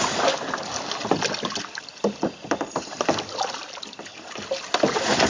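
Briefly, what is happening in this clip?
Kayak being paddled.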